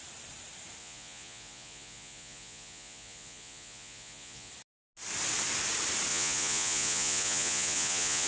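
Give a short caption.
Water pouring over a small stepped weir into a stone channel.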